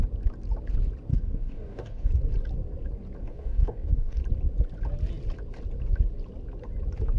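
Wind buffeting the microphone and river chop lapping and slapping against a small aluminium fishing boat's hull: a heavy, uneven low rumble with scattered sharp knocks.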